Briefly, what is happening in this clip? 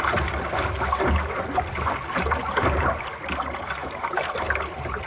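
Water rushing and gurgling along the hull of a small sailing dinghy under way, an even wash with a low rumble underneath.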